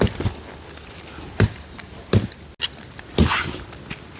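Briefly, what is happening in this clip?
Machete chopping dry wood.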